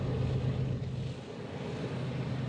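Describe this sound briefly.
Double-stack container train passing: a steady rumble and rush of steel wheels on rail with a low, even engine drone underneath.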